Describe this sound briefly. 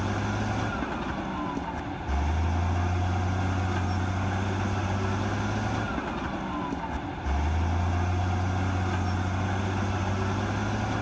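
Diesel engine of heavy earthmoving machinery running.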